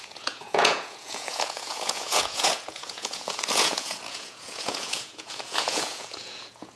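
A yellow padded mailer crinkling and rustling as it is cut and pulled open by hand, in irregular crackles with a louder one about half a second in.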